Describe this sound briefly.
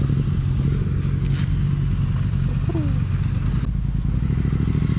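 Triumph motorcycle engine running at idle and low speed, a steady low rumble.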